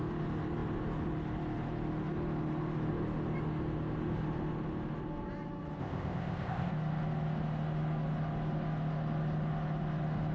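Boat engine running with a steady drone, easing off slightly about halfway through and then picking up again.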